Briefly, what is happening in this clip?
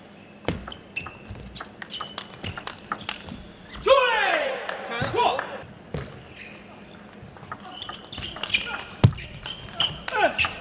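Table tennis rallies: the celluloid ball clicks off paddles and the table in quick, irregular strokes.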